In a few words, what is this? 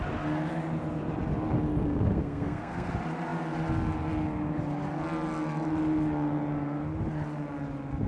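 race car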